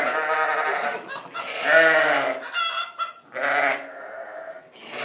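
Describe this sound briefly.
Sheep bleating again and again: long, quavering calls, several overlapping, with brief pauses between runs.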